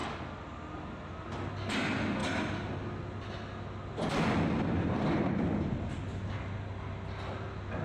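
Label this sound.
shipping container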